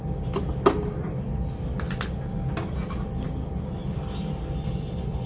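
A plastic cover on the base of a portable butane camping heater is twisted and pulled off by hand, opening the gas canister compartment: a few clicks and knocks, the sharpest about half a second in. A steady low hum runs underneath.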